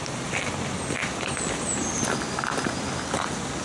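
Irregular footsteps on a path strewn with fallen leaves.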